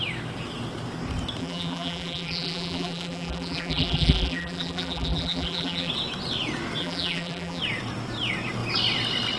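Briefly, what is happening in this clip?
Several unseen small birds calling and singing, a steady stream of quick downward-sliding chirps, with a few short low bumps scattered through.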